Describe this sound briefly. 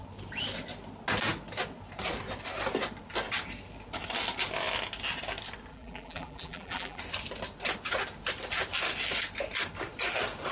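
Latex modelling balloons squeaking and rubbing against each other as they are twisted and woven by hand, with many small clicks and creaks.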